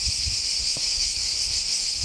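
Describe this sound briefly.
A chorus of cicadas buzzing steadily at a high pitch with a fast pulsing, over an irregular low rumble of wind on the microphone.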